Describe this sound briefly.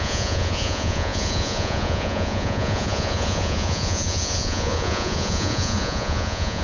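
CSX freight train of loaded garbage-container cars rolling past with a steady rumble of wheels on rail, with brief high-pitched wheel squeals now and then.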